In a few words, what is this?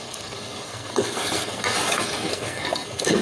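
stirring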